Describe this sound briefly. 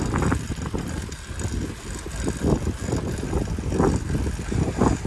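Wind buffeting a microphone mounted on a moving bicycle, mixed with the tyres rolling on an asphalt road.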